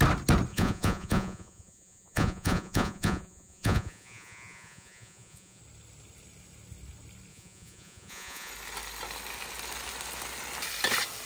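Two quick runs of loud, sharp knocks, about seven and then five strikes, like a kitchen utensil striking hard. Then, after a quieter pause, food begins frying and sizzling in a steel wok, with a few more knocks near the end.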